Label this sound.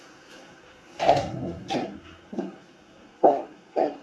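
knock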